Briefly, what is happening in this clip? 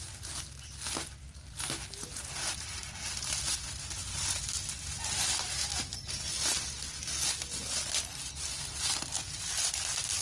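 Black plastic courier mailer being slit and torn open by hand, crinkling and rustling with frequent sharp crackles and rips, over a steady low hum.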